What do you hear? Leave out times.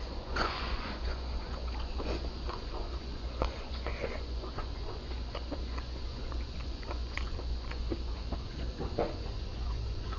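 Eating sounds from a crisp fried chicken drumstick: scattered crunches and soft chewing.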